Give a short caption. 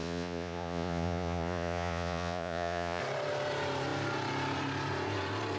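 Banger-racing vans' engines running on the track, a steady low engine drone with some wavering revs.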